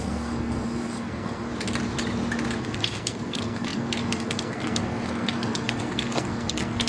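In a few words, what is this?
spray can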